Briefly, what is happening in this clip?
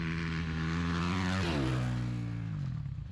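Small off-road engine revving up and down over and over while riding.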